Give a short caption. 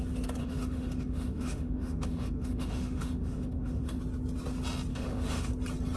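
Small clicks and scrapes of a utensil and food handling as someone eats, over a steady low hum with a constant tone.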